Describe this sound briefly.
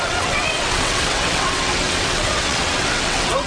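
A theme-park ride's simulated subway earthquake: a torrent of flood water rushing and splashing over a deep, steady rumble. Riders' voices rise through the noise.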